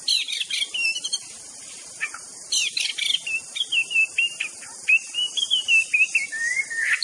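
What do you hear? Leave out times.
White-rumped shama singing: a string of varied whistled phrases that glide up and down.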